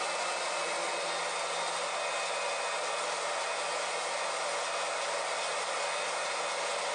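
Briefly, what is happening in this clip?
Small electric transfer pump running steadily with a constant motor hum and hiss, pumping propylene glycol antifreeze from a bucket into a boiler's heating loop to purge the air out of the zones.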